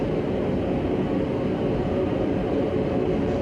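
Steady low background noise with a faint hum and no distinct events: room tone.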